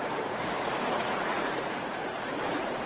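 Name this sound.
water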